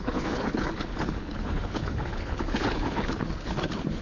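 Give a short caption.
Commencal Meta SX V4 full-suspension enduro mountain bike descending a rough dirt trail covered in dry leaves: steady tyre rumble and crunch with frequent rattling knocks from the bike over bumps, and wind buffeting the microphone.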